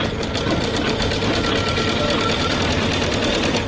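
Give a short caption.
Sewing machine stitching a seam through cotton fabric.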